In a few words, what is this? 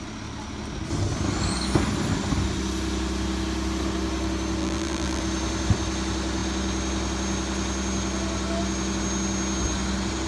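garbage truck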